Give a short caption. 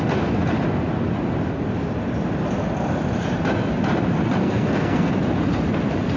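Freight cars rolling past on the near track: a steady rumble of steel wheels on rail with repeated clicks and clacks as the wheels cross rail joints.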